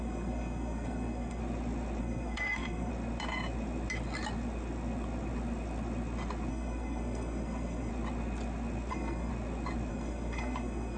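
Metal spoon scraping and clinking against a ceramic plate while eating, with a cluster of sharp clinks about two to four seconds in and scattered lighter clicks after, over a steady low hum.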